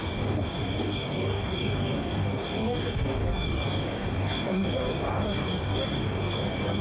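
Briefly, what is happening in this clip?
Dining room ambience at night.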